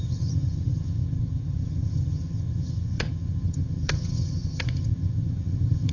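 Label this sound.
hum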